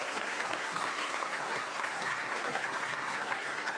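A large seated audience clapping steadily together.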